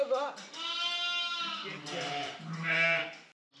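Sheep bleating: two long bleats, each about a second, then the sound cuts off abruptly shortly before the end.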